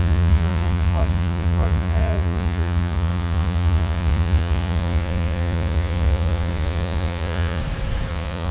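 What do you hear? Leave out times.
Loud rushing, rumbling noise of wind buffeting the camera microphone, with faint voices underneath.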